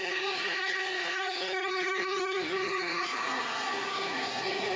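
Vacuum motor on a maple-syrup filter running at full speed, a loud steady whine, pulling near-finished syrup through the filter layers.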